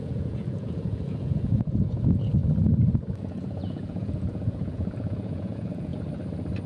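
Low, uneven rumble of wind buffeting the microphone, swelling about one and a half seconds in and easing a second and a half later, with a few faint clicks from handling the fishing rod and reel.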